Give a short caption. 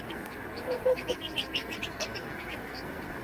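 Geese and goslings calling faintly over a steady background hiss.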